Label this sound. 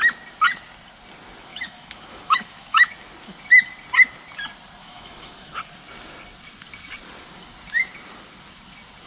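dog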